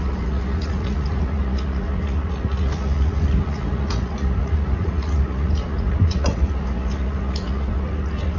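Eating sounds from rice being mixed and scooped by hand on steel plates, with scattered small clicks of fingers and a spoon against steel, over a steady low hum.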